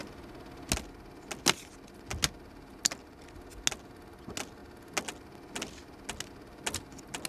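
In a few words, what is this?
crackle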